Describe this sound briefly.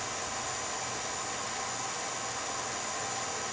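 Steady, unchanging machine running noise with hiss and a few held tones, the sound of an 8mm film projector running as the silent home movie is transferred.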